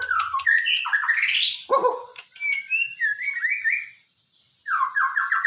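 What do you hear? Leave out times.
White-rumped shama singing.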